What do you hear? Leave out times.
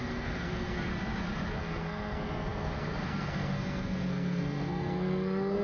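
BMW S1000RR inline-four engine heard onboard at track speed over constant wind rush.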